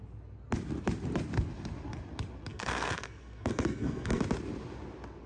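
Fireworks: a string of sharp bangs and crackles from aerial shells bursting about half a second in, a short hiss, then another cluster of bangs near four seconds and one last bang near the end.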